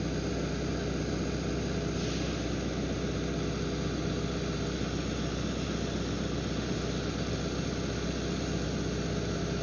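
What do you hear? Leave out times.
Hitachi Zaxis excavator's diesel engine idling steadily, heard close, while its bucket is held still. A few faint clicks of shovels on concrete come through now and then.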